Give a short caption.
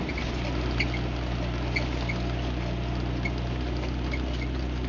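Four-wheel drive running along a dirt road, heard from inside the cab: a steady engine drone with tyre and road noise and small knocks and rattles.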